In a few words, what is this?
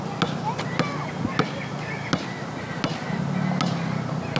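knocking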